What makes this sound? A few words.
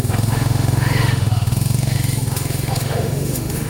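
engine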